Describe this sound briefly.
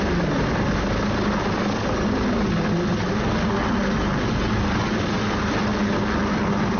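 Helicopter hovering low over the sea: loud, steady rotor and engine noise with a thin high whine above it, unchanging throughout.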